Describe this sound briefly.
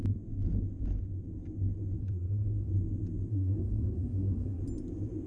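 Steady low rumble of a car's road and engine noise heard inside the cabin as it drives slowly.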